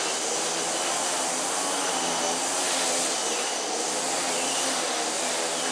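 Steady droning hum of a distant engine with an even stack of pitches, over a general hiss of background noise; the hum drops away near the end.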